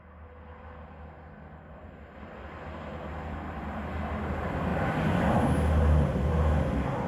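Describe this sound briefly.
Passenger trains running past on the line below, in three clips that cut off abruptly.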